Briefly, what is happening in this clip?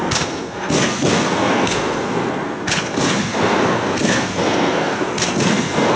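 Aerial fireworks firing in quick succession.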